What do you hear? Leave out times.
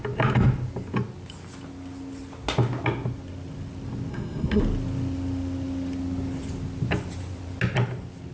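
Socket ratchet clicking as the bolts that join the two halves of a C3 Corvette front brake caliper are turned out.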